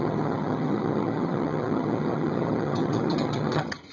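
Steady background hiss, then near the end a few light ticks and one sharp click as a golf club strikes a small practice golf ball on carpet.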